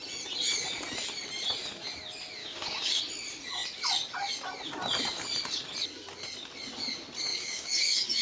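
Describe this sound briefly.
Pigeons' wings flapping as the flock takes off and lands, over many small birds chirping.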